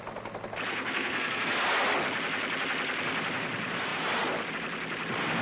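Automatic machine-gun fire: a lighter rapid rattle at first, becoming louder and continuous about half a second in.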